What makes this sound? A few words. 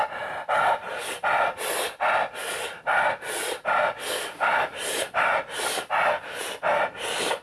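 panting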